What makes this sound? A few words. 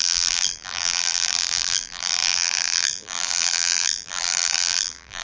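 cockatiel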